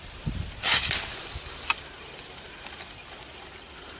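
A single shot from a Diana 34 Classic break-barrel spring-piston air rifle: one sharp crack about a second in, followed at once by a second, weaker crack and a couple of faint clicks.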